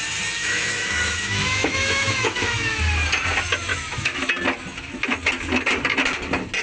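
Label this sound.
tools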